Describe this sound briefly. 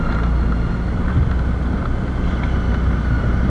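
Honda Gold Wing motorcycle engine running at low speed, a steady low hum.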